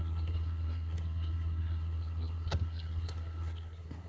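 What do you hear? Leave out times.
Newly hatched chick peeping, a run of short, high, repeated cheeps, over the steady low hum of an egg incubator. A few sharp knocks cut in.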